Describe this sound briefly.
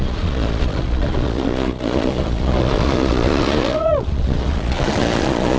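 Wind buffeting the microphone over the steady hiss and scrape of a snowboard carving down groomed snow.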